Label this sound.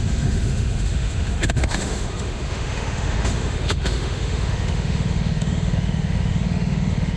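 motorcycle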